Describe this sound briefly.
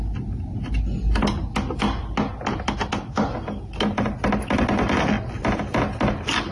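A screwdriver backing small screws out of a treadmill's plastic housing and the circuit board being handled: irregular small clicks, ticks and plastic scraping.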